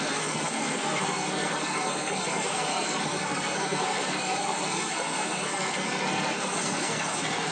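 Band sawmill running: a steady mechanical drone with a hiss over it, holding an even level throughout.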